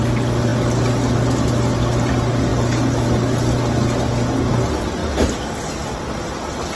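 Tap water running from a kitchen faucet into a stainless steel sink, splashing over raw chicken pieces being rinsed and rubbed by gloved hands in a plastic colander. A low background hum stops about halfway through, followed by a single click.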